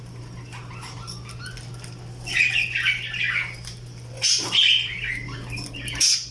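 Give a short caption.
Budgerigars chattering and squawking in short, busy calls, in two spells.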